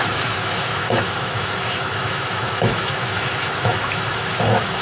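Metal spoon stirring egg noodles in a saucepan of boiling water, knocking against the pan several times over a steady hiss.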